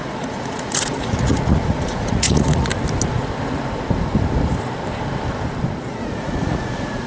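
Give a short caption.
Outdoor ambience with wind buffeting the microphone in irregular low gusts, and scattered sharp crackles and clicks.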